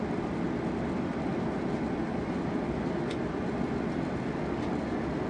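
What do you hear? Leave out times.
Steady in-cabin rush of an Airbus A340-300 in flight on descent, airflow and its CFM56 engines heard from a window seat over the wing.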